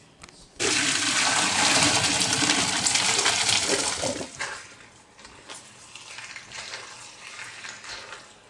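Cooked macaroni and its cooking water poured from a large pot into an enamel colander in a sink: a loud gush and splash that starts about a second in and lasts about four seconds, then falls away to softer sounds.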